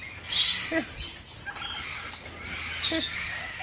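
Two short bird calls, one near the start and one near the end, among the noise of the aviary.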